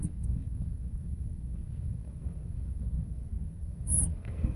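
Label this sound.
marker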